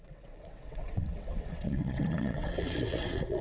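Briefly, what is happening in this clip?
Underwater noise picked up by a diver's camera.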